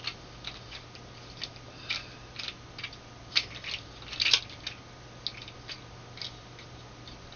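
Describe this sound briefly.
Small hard plastic parts of a portable LCD TV and its accessories being handled and fitted: irregular clicks, snaps and light rattles.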